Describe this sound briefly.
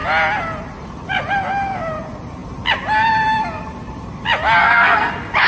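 Fox calling: a long irregular series of short, high, barking yelps, some with a wavering, screechy pitch.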